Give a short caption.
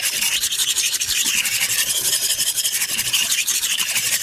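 Kitchen knife blade being stroked back and forth on a wet whetstone, grinding the edge.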